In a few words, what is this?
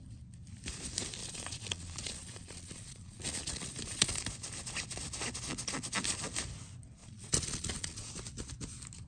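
cat tunnel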